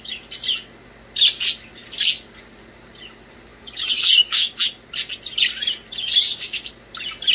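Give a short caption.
Several budgerigars chirping and chattering in quick clusters of short, high chirps, broken by a few brief lulls.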